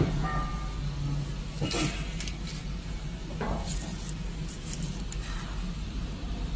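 Crisp, dry ginger slices rattling and clinking as they are handled in a plastic dryer tray, in several short bursts over a steady low machine hum.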